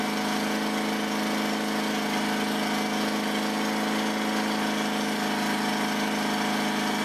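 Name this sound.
engine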